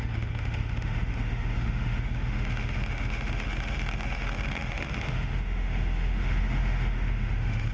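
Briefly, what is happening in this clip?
Racing kart's Briggs & Stratton Animal four-stroke single-cylinder engine running hard at speed, recorded onboard.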